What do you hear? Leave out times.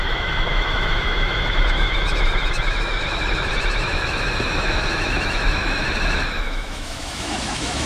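A narrow waterfall pouring down a rock face and splashing right at the microphone, a steady rushing.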